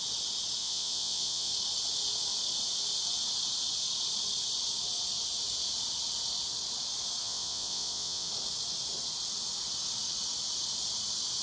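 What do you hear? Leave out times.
Steady, high-pitched chorus of insects.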